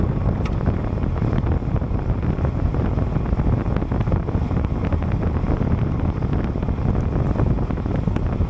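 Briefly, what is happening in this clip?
Wind rushing over the microphone of a road bike ridden at time-trial speed, a steady low rush with no let-up.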